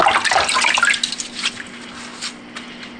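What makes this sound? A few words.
water basin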